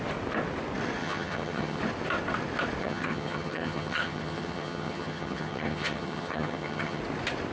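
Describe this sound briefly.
Small screwdrivers clicking and tapping against screws and the plastic bottom case of a laptop as it is taken apart. The clicks come irregularly.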